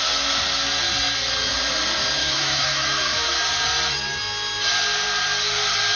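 Wall-climbing RC stunt car's suction fan running with a steady high whir, holding the toy against the wall as it drives. The whir briefly drops about four seconds in.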